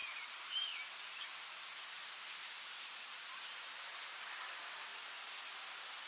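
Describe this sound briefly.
Chorus of insects giving a steady, high-pitched trill.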